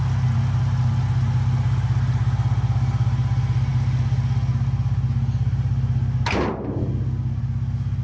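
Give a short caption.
Ford Raptor's twin-turbo 3.5-litre EcoBoost V6, swapped into an old pickup, idling steadily with a low, even hum.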